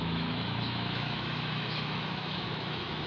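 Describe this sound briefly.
Small motorcycle engine running at a steady speed while riding, with wind and road noise.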